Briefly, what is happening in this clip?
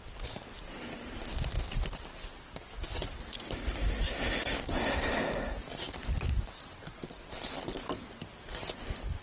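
Irregular sharp clicks and snaps of willow pole ends being cut off and handled.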